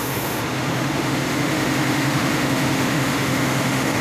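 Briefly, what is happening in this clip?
Band sawmill cutting through a teak log, a loud, steady sawing noise from the blade and machine. The sound shifts abruptly a few times along the way.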